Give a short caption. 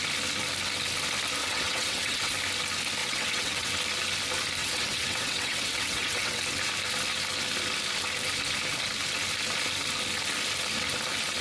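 Whole tilapia frying in hot oil in a pan.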